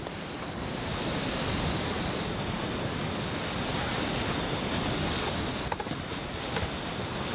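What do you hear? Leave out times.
Whitewater rapid churning and crashing around a kayak: a loud, steady rush of water close to the microphone.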